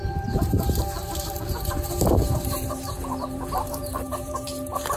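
Domestic chickens clucking, a run of short repeated clucks with two louder calls, about one second and two seconds in.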